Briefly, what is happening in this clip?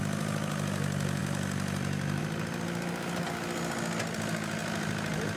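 Homemade off-road buggy's Volkswagen Golf 1.6 turbo-diesel engine running steadily.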